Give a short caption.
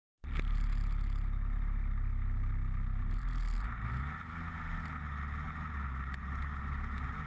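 Snowmobile engine running, heard from its hood.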